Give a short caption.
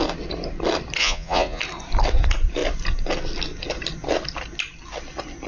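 Close mouth sounds of a person chewing a mouthful of makki ki roti (maize flatbread) with sarson ka saag: irregular wet smacks and clicks.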